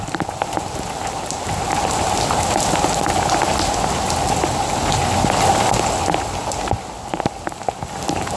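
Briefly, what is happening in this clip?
Heavy rain falling steadily, with many irregular sharp drip impacts close by.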